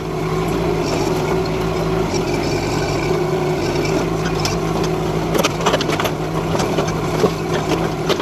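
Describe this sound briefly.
NT18K mini excavator's engine running steadily under working load while it pulls down an old wooden shed, with scattered cracks and knocks of timber and sheet metal breaking and shifting.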